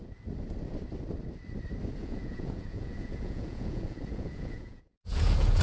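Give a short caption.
Wind rushing over a camera on the bonnet of a moving Maruti Gypsy jeep.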